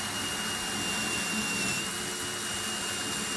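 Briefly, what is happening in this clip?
Cordless DeWalt drill turning a glass-and-tile bit at low speed into ceramic wall tile.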